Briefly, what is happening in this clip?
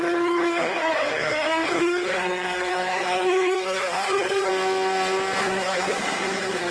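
Modified riding lawn mower engine at full throttle pulling a weight-transfer sled under load, held at high, steady revs.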